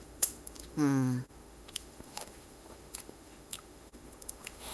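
Eating mac and cheese from a spoon: scattered small clicks and wet chewing, with a short hummed "mm" about a second in.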